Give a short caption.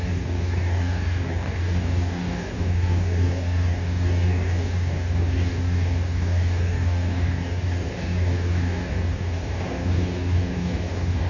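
Boat engine running steadily with a low hum that dips briefly a few times, over a hiss of wind and water.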